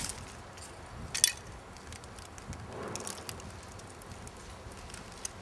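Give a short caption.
Handling sounds.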